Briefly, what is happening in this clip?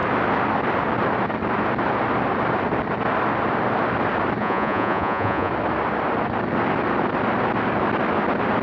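Steady rush of wind buffeting a motorcycle-mounted camera's microphone at highway speed, with the motorcycle engine's steady drone underneath.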